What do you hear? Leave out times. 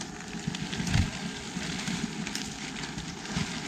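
Irregular crackling and rustling.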